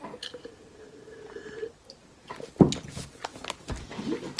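Close-up chewing of a Bean Boozled jelly bean: soft, wet mouth clicks and smacks, with one louder thump about three seconds in.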